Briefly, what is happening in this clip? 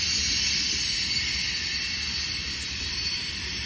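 Freight train of covered hopper cars rolling past, a steady even noise of wheels on rails with a low rumble underneath.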